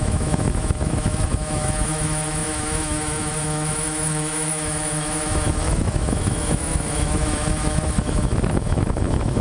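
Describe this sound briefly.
Small multirotor drone's motors and propellers running in flight.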